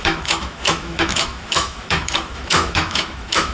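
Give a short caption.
Hydraulic shop press being pumped while pressing a bearing race out of a steering bell crank.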